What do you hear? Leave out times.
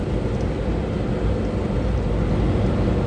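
Steady road and engine noise heard inside a moving car's cabin, mostly tyre rumble from the toll road's concrete pavement.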